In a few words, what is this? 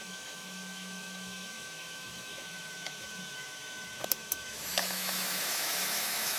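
heat gun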